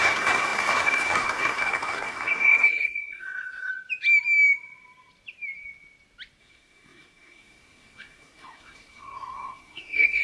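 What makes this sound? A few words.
birdsong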